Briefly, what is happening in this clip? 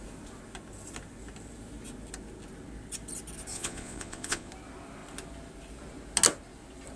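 Scattered sharp clicks and taps of a metal tool on a satellite receiver's circuit board and steel chassis as small transistors are taken off the board.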